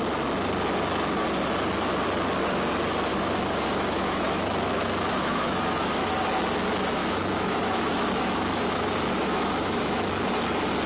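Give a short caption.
2004 Mahindra 3510 compact tractor's diesel engine running steadily while it drives a 72-inch finishing mower, heard from the operator's seat.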